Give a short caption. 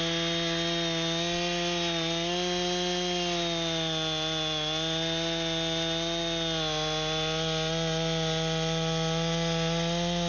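Gas chainsaw running while bucking a fallen log.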